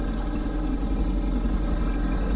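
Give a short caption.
Small aluminium boat under way: water rushing along the hull over the steady hum of its motor running at constant speed.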